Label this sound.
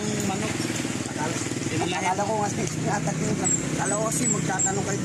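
motorcycle engine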